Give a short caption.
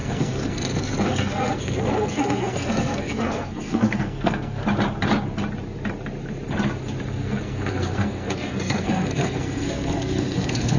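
Isuzu dump truck's diesel engine running under load as the fully laden truck bogs down in soft ground.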